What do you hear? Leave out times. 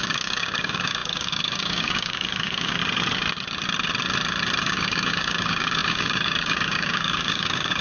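Several racing riding lawn mower engines running at idle and low throttle, close to the microphone.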